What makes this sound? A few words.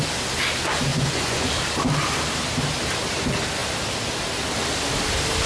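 handstand exercise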